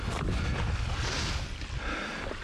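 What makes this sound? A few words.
wind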